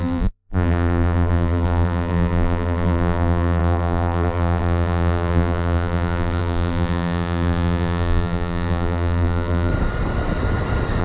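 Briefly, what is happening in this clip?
Honda CRF250 single-cylinder dirt bike engine running under way, under a steady rush of wind on the microphone.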